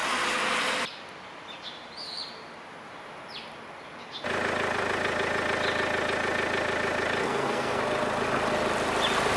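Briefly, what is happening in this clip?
A car driving on a wet road, heard from inside, with a steady engine and road hum.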